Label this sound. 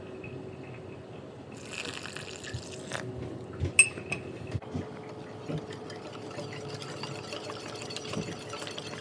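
whisk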